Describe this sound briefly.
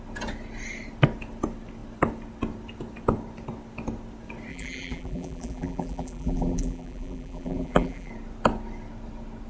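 Irregular sharp clicks from a pen tablet and mouse in use, about a dozen spread unevenly, over a faint steady hum.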